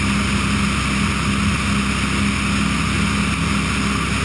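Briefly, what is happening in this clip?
Remos light sport aircraft's piston engine and propeller running steadily in cruise flight, a constant drone with rushing airflow, heard from a camera mounted outside on the wing.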